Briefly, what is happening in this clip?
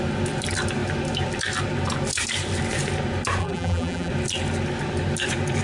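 Raw eggs being cracked against the rim of a stainless steel mixing bowl.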